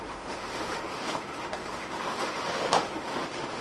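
Plastic mailer bag crinkling and rustling as hands dig into it and pull out a wrapped item, with one sharp crackle about three seconds in.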